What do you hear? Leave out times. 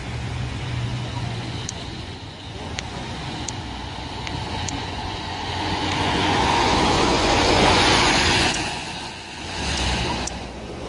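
Diesel city bus and road traffic: a MAN A22 single-deck bus with ZF EcoLife automatic gearbox runs and drives past over several short stretches.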